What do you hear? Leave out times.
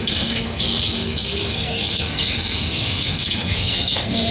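Outdoor ambience of insects and birds.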